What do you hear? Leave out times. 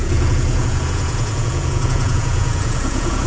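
Car engine running slowly, close by, with a steady low hum, broken a few times by short bursts of rapid clicking or crackling.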